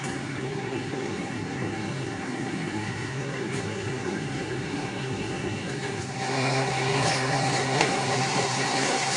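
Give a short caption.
Workshop power tool or machine running steadily.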